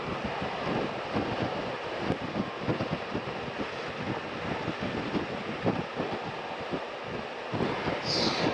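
Wind rushing over the microphone of a motorcycle at highway speed: a steady rush broken by irregular low gusts, with the road and vehicle noise underneath.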